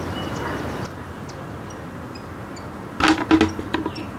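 A few sharp metallic clanks in quick succession about three seconds in, then some lighter clicks: a galvanized metal bucket being picked up and handled.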